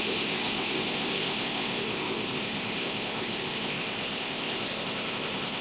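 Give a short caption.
Mi-17 military helicopter's twin turboshaft engines running on the ground with the rotors turning: a steady, loud jet-like turbine rush with a strong high hiss, unchanging throughout.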